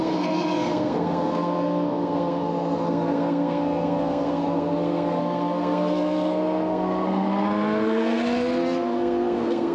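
Kawasaki ZX-25R's 250 cc inline-four engine running at cruising speed. Its pitch sinks slowly as the bike eases off, then rises over a few seconds about two-thirds of the way through as it speeds back up.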